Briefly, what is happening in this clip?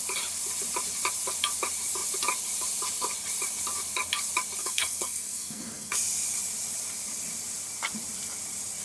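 Hot oil sizzling in an aluminium pot as food fries, with a metal ladle stirring and scraping against the pot in many short strokes.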